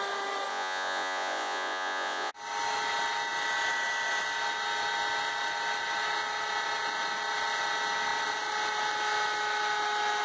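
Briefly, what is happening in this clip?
Electric router running at speed with a steady high whine as its bit cuts through the tabs holding plywood boat-kit parts in their sheet.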